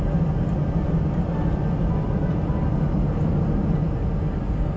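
Steady cabin noise of a jet airliner taxiing after landing, the engines at idle, heard inside the cabin as an even rumble with a low hum.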